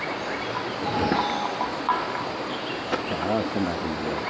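Insects and crickets chirring, with short high chirps. A sharp click about two seconds in is the loudest sound, and a fainter click follows about a second later.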